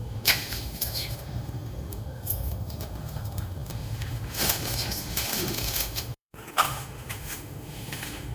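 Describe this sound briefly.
Small clinks and rustles as plates and puja offerings are handled on a floor, over a low steady rumble.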